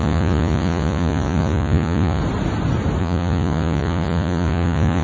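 Flooded river in spate rushing past, a steady loud rush of churning brown floodwater.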